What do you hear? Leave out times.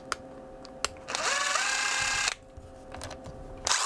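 DeWalt 20V brushless impact driver run with no load in four short trigger pulls, the motor whining up to speed each time: a test run after being rebuilt into a new housing. Clicks and handling knocks come between and after the runs.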